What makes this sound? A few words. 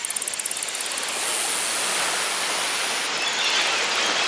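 waves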